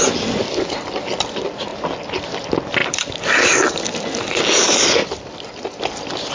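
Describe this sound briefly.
A person biting and chewing beef steak, tearing the meat by hand.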